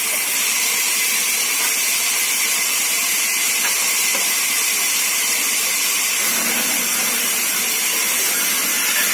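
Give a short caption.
Large 24-inch band saw (araa machine) running and ripping a timber plank lengthwise: a steady, loud hissing whir of the blade through the wood.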